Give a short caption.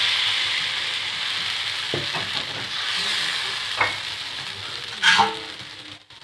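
Batter sizzling on a hot oiled iron griddle.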